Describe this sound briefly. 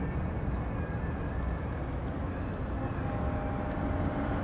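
Road traffic passing in a slow convoy.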